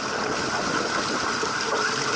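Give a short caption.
Steady rush and hiss of water along the hull of a Pacer sailing dinghy driving through choppy water, with spray coming off the bow.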